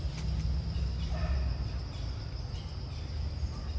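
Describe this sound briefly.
Steady, high-pitched drone of insects in the forest, over a low rumble on the microphone, with a few faint clicks.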